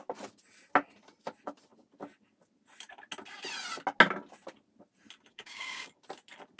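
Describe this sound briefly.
Soft brush strokes and small clicks of stain and finish being brushed onto wood.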